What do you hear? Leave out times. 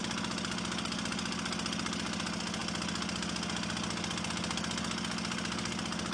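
A wooden outrigger fishing boat's engine running steadily under way, a constant drone at an even level, with water rushing along the hull.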